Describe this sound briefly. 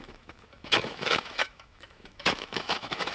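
Snow shovel blade chopping down into packed snow.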